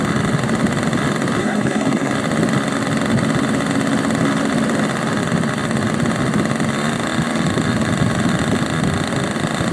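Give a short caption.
KnB .61 two-stroke glow engine on a large twin-engine RC model plane running steadily at idle, with a glow-plug igniter attached.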